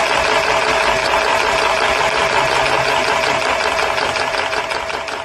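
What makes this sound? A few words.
automaton toy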